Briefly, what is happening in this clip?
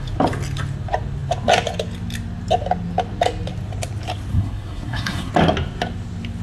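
Handling noise from gloved hands working with an FRM circuit board and a programmer box on a silicone bench mat: scattered small clicks, taps and rustles over a steady low hum.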